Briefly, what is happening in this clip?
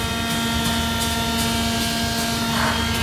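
Steady electrical hum with several thin, level whining tones from the powered-up control cabinet of a Southwestern Industries CNC vertical mill, where the axis servo drives and the spindle drive sit.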